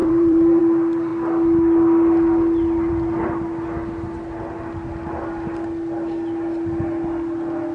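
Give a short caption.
Quartz crystal singing bowl sung by rubbing a mallet around its rim: one steady, low sustained tone with faint higher overtones.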